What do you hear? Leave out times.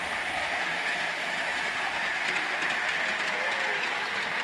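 Miniature ride-on railway train, a small electric locomotive hauling passenger cars, rolling past on raised steel track: a steady rolling noise of its wheels on the rails.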